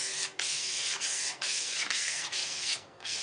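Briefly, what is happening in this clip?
A small plastic card is rubbed in repeated scraping strokes over a vinyl decal's transfer paper on a fiberglass trailer side, squeegeeing the water out from under a wet-applied decal.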